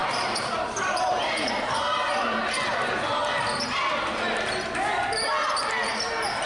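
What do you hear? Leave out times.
A basketball being dribbled on a hardwood gym floor during live play, with voices calling out and chatter filling the large gymnasium.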